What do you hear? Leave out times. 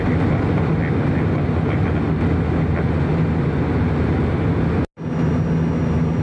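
Airliner cabin noise at cruise: a steady, loud rush of engines and airflow with a low hum.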